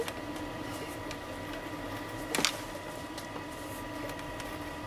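Handling noise from gloved hands squeezing a truck's coolant hoses: a light click just after the start and a sharper knock about two and a half seconds in. Underneath is a steady hum with a faint high whine.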